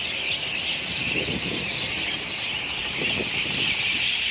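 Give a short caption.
A large flock of birds at their communal roost in trees, all calling at once: a dense, continuous, high-pitched chorus of chattering calls.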